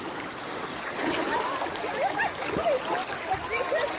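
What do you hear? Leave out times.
Shallow water running across beach sand in a steady rush.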